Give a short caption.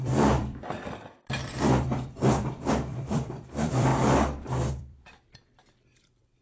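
Fork and knife on a plate while eating pancakes.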